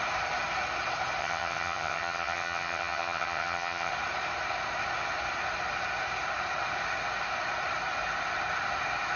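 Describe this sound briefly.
Drummond one-horsepower shallow well jet pump running steadily with an electric motor whir, building water pressure in the system.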